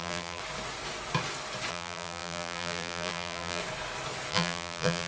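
Minced beef sizzling in a frying pan as it is stirred with a silicone spatula: a steady frying hiss, with a few sharp knocks of the spatula against the pan, one about one and a half seconds in and two near the end.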